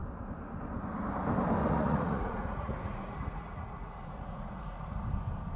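A car passing by: its noise swells to a peak about two seconds in, then fades, over a steady low rumble.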